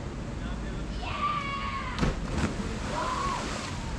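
A person jumping into a river pool: a sharp splash about two seconds in, with people's voices calling out around it over the steady rush of river water.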